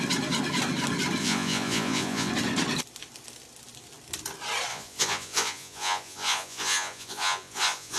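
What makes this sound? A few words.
cooking sounds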